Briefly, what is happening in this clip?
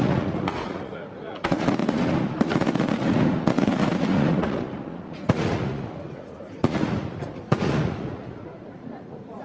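Aerial fireworks shells bursting in quick succession.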